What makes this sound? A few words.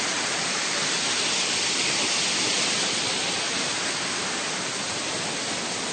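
waterfall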